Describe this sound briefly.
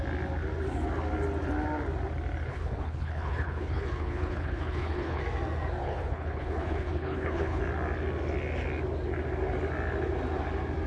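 A colony of Steller sea lions roaring and growling, many overlapping calls, over the steady low hum of a boat engine.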